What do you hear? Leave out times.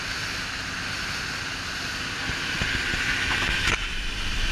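A boat's engine running steadily at speed, a low hum under the rushing hiss of the wake.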